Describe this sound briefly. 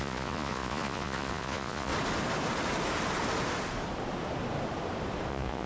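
Fast, rain-swollen creek water rushing steadily.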